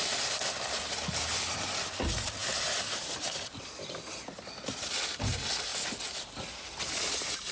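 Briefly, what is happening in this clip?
Paper towel rustling and crumpling as it is packed around an engine's oil filter housing, with a few soft knocks of handling.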